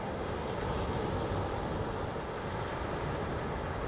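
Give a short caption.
Sea surf washing onto a sandy beach, mixed with wind rushing over the microphone.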